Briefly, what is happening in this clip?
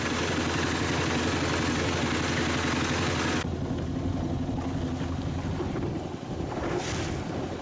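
A small fishing boat's motor runs steadily with a fast even beat.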